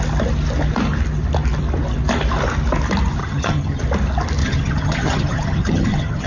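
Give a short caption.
Pool water splashing and sloshing as a person exercises in it, moving hand weights through the water.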